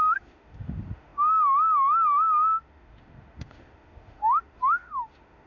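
A person whistling: a short rising note, then a long wavering note of about a second and a half, then two quick upward-sweeping notes.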